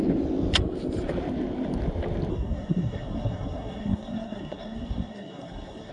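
A boat motor's steady hum under wind buffeting the microphone, with one sharp click about half a second in. The hum stops a little under two and a half seconds in, and the wind rumble dies down a couple of seconds later.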